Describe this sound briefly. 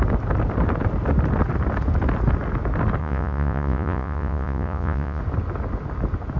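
A car driving, heard from inside the cabin: a steady low rumble with rushing road and tyre noise.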